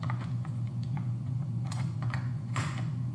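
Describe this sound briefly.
Scattered small metallic clicks and taps of a Holosun HS510C reflex sight's quick-release mount being unlatched, slid along the rifle's top rail and clamped again.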